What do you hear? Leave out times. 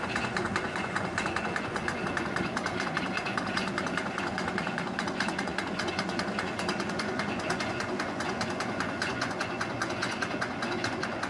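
Water-powered stone gristmill running and grinding grain: a steady, fast rattling clatter that does not let up.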